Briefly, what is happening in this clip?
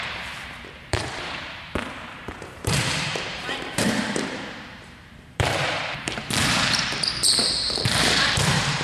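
Volleyball being struck over and over in serve-receive passing.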